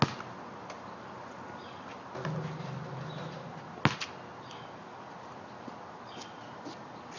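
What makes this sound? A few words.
basketball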